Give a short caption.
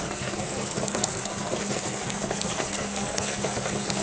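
Water with taro leaves and dried red chillies simmering in an uncovered nonstick kadai: a steady soft bubbling with many small pops. A low steady hum runs underneath.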